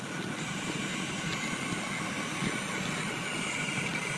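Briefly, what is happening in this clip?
HO-scale model train running past.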